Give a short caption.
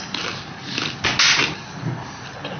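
Crusty seeded baguette crust crunching as it is bitten and chewed.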